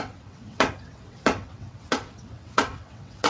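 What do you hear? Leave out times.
A mallet striking the back of a steel blade to drive it into a forest red gum (eucalyptus) log, splitting away wood to shape a didgeridoo.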